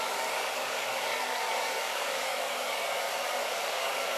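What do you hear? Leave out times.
Handheld hair dryer blowing steadily: a loud, even rush of air with a steady hum from its motor.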